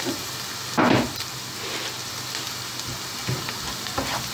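Chopped onions and garlic sizzling in butter and olive oil in a frying pan while a wooden spoon stirs them, with one louder spoon stroke against the pan about a second in.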